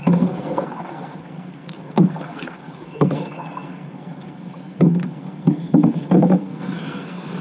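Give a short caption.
Canoe being paddled with an aluminium-shafted paddle.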